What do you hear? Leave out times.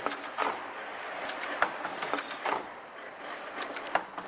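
Richpeace automatic mask earloop welding machine running.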